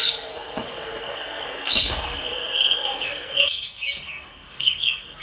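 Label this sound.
parakeet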